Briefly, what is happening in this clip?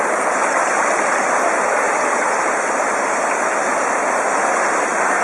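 Fast-flowing floodwater rushing along a flooded street: a steady, even rush of churning current.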